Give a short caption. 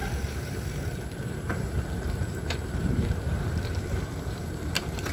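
Steady low rumble of wind on the microphone of a camera riding along the road.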